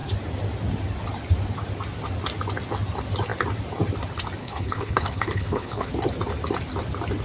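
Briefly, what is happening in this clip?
Red fox lapping raw egg from an enamel bowl: quick, irregular wet licks and small tongue clicks, fairly faint.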